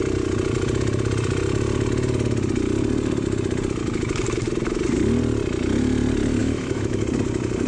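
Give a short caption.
Dirt bike engine running under way on a trail, heard close up from the rider's own bike.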